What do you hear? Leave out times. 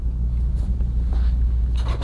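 Steady low hum with scattered small clicks and scrapes.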